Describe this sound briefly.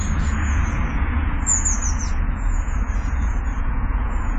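Small garden birds giving short, high chirps several times.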